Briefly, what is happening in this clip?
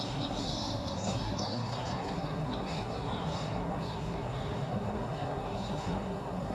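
Birds calling in short, scattered chirps over a steady low background hum.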